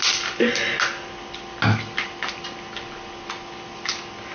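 Boiled king crab leg shells cracking and snapping as they are broken apart by hand: a quick run of sharp cracks in the first second, then scattered single cracks, one with a duller knock a little under two seconds in.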